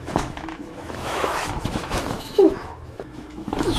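Clothing rustling and bodies shifting on a padded chiropractic table as a patient is wrapped into a hold for an upper-back adjustment, with a single sharp click near the end.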